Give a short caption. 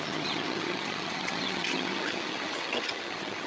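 Parking-lot background noise with a vehicle's engine running nearby.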